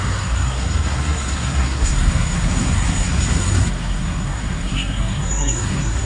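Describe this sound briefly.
Road traffic: cars and a coach driving past, a steady low rumble of engines and tyres.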